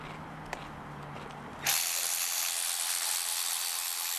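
Power ratchet wrench run freely, a loud steady whirring hiss that starts suddenly about two seconds in, over a faint low hum before it.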